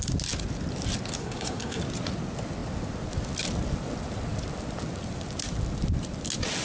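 Campfire of dry twigs and branches crackling, with sharp pops and snaps at irregular moments.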